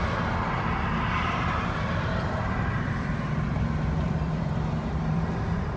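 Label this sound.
truck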